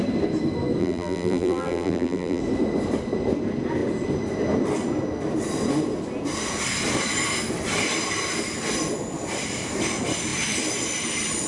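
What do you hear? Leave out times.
A Class 332 Heathrow Express electric multiple unit pulls out of the platform with a low rumble of motors and wheels.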